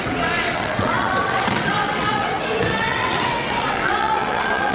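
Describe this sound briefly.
Basketball being dribbled on a hardwood gym floor during a youth game, with sneakers squeaking and players and onlookers calling out, all echoing in the large gym.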